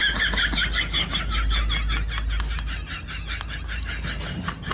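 An animal's rapid, even chirping, about eight short high chirps a second, fading toward the end, over a low rumble.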